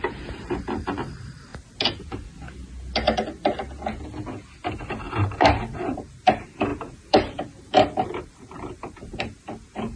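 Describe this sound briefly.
Irregular small metallic clicks and taps from a screwdriver working the needle clamp screw of a Brother sewing machine, and from fingers handling the clamp and needle, with a few sharper knocks among them.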